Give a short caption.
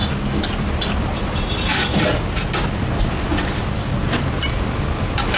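Steel bhaji masher repeatedly knocking and scraping against a large iron tawa as the pav bhaji is mashed, giving irregular metallic clicks and knocks. A steady low rumble runs underneath.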